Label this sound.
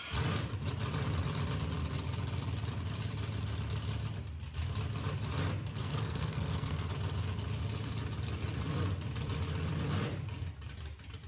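car engine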